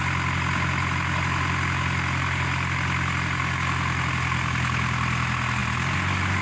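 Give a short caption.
JCB 3C backhoe loader's diesel engine running steadily close by, its pitch shifting briefly a few times as the revs change.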